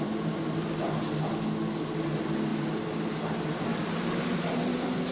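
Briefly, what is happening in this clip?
Keihan old 3000 series electric train running through an underground station platform without stopping.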